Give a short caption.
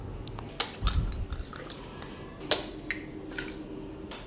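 Eggs tapped and cracked open one after another over a plastic mixer-grinder jar: scattered sharp cracks and clicks of eggshell, with a couple of dull handling thumps.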